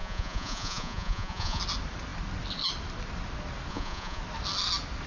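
An animal calling: four short high calls, roughly a second apart with a longer gap before the last, over a steady low rumble.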